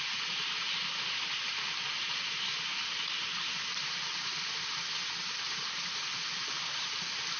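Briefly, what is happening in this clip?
Steady rushing of a waterfall and stream, an even high hiss with no rhythm.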